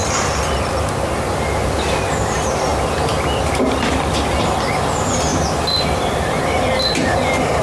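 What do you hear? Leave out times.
Small birds calling.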